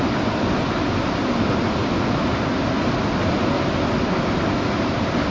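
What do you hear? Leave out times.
Waterfall and white water rushing over boulders: a steady, even rush of water.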